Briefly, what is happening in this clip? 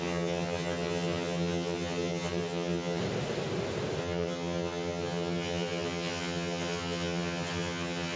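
Sea surf breaking on a sand beach.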